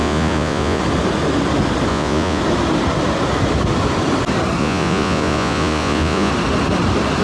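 Steady rushing noise of muddy floodwater running down a rain-swollen riverbed, mixed with wind buffeting the microphone.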